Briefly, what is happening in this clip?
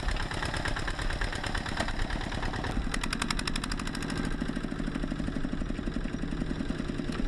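Single-cylinder diesel engine of a two-wheel hand tractor running steadily under load, a fast, even putter, as it pulls a loaded trailer through a muddy rice field.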